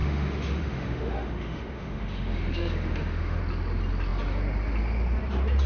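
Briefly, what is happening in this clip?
A loud, steady low rumble with people talking in the background.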